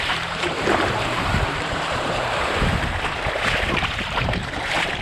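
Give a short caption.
Wind buffeting the microphone as a steady rumble, over small waves washing up on a sandy shore.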